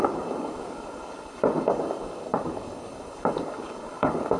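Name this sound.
fireworks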